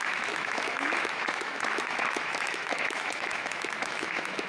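Audience applauding, separate claps that gradually thin out and fade.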